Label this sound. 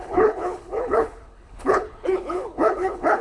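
dog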